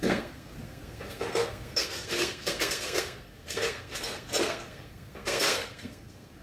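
Irregular metallic clinks and clunks, about a dozen sharp knocks spread over several seconds, of metal hardware and tools being handled, the loudest just after the start and around five and a half seconds in.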